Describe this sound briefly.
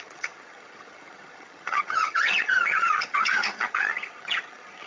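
Grey budgerigar chattering in four bursts of warbling chirps and squawks.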